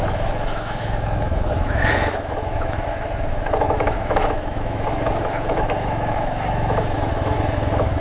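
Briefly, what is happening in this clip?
Motorcycle running steadily under way on a rough off-road track.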